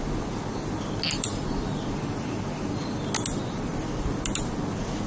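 Computer mouse clicking: three sharp double clicks, a second or two apart, over a faint steady background hiss.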